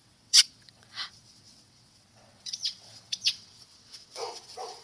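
Small terrier making a few short whiny vocal sounds near the end, with two brief bird chirps a little earlier and a sharp click about half a second in.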